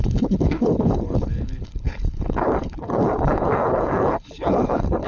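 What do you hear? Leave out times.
Burning wreckage of a Hangar 9 Sundowner electric RC plane crackling in open flames, under loud, uneven rushing noise.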